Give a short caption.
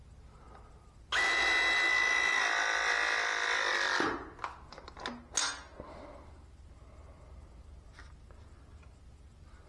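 Battery-powered hydraulic press tool crimping a press fitting onto a gas pipe.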